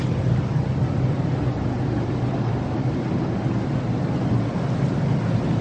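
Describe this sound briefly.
Hot tub jets running.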